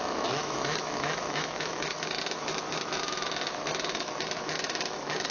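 Small petrol engines, fans' handheld engine noisemakers, revved hard in rapid, choppy bursts.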